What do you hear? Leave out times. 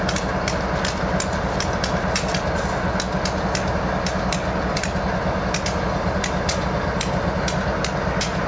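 GE AC45CCTE diesel-electric locomotive standing with its engine running steadily, a low hum throughout.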